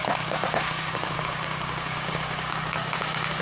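Paintball markers firing in quick strings of sharp pops, one volley in the first second and another near the end, over a steady low hum.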